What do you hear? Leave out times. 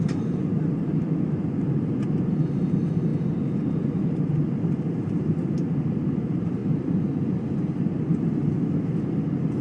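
Steady cabin noise inside an Airbus A320-family airliner descending to land: an even, low rumble of the jet engines and rushing airflow, unchanging throughout.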